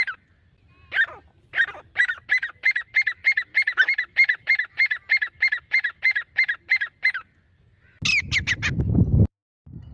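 Grey francolin calling: a long run of sharp repeated notes, about four a second, broken by a short pause. Near the end a few higher notes ring out over a low rumble.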